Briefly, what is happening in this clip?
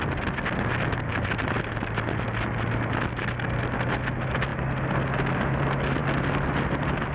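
Yamaha TDM parallel-twin motorcycle engine running at a steady cruise.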